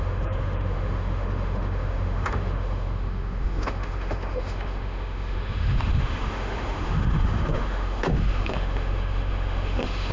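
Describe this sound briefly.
Tow truck engine idling steadily.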